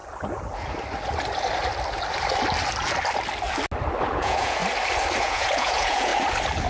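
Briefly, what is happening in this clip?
Shallow seawater lapping and trickling among shoreline rocks.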